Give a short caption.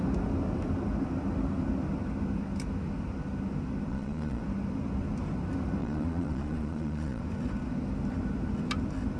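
Jet airliner cabin noise during taxi, heard from inside the cabin.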